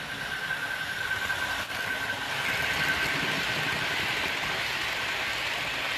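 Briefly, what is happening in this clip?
Märklin model California Zephyr train rolling past on the track.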